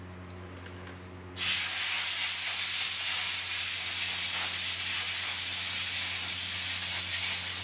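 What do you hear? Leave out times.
Compressed air hissing from a blow gun as it is blown through a petrol-washed foam air filter to dry it and drive out leftover dust.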